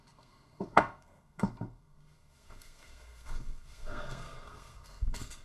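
Handling noises on a workbench while a brushless motor is plugged into the VESC motor controller: a few sharp knocks, the loudest about a second in, then rustling and another knock near the end.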